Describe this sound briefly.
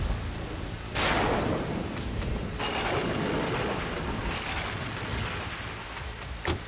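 Heavy rain pouring steadily, with several thunderclaps.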